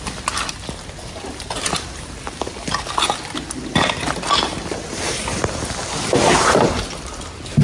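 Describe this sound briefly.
Footsteps crunching over rubble and debris.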